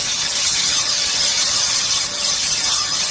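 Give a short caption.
Handheld 100 W pulsed laser rust cleaner working over a rusty steel plate: a steady high-pitched hiss as the beam strips the rust to bare metal.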